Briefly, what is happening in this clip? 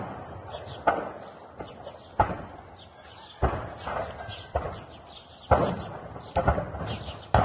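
Ammunition cooking off in a burning arms depot.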